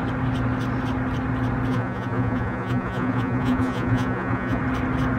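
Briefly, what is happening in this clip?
Small paintbrush dabbing and stroking gouache onto paper.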